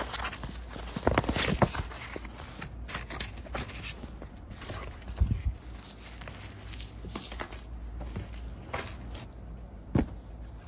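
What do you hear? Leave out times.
Rustling and scraping of a modal-fabric pajama set being unfolded and handled by hand, with a few short knocks.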